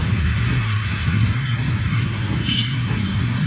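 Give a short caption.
Engine of a passing motor vehicle.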